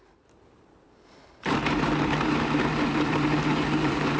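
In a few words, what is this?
food processor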